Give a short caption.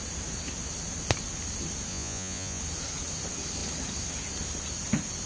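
Steady high-pitched trilling of insects in the background.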